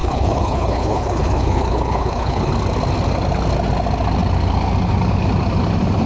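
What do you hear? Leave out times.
Diesel train running with a steady low rumble.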